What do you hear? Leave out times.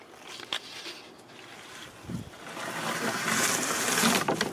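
A person moving about outdoors: a few light clicks and a dull thud.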